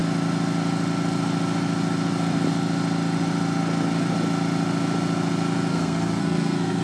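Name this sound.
lawn tractor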